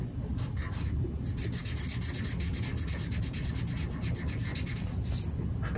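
Crayola felt-tip marker drawing on paper in quick short strokes, a dry scratching that comes thickest in a run of several strokes a second through the middle.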